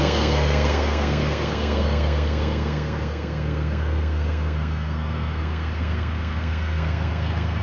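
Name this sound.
jet airliner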